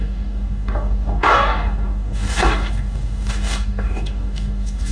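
Stainless steel bowl on a kitchen scale knocking and clanking as a plastic bag of grain feed is lifted out of it and the bowl is handled, with the plastic bag rustling. The sharpest knock comes about one and a half seconds in, with softer knocks and rustles after.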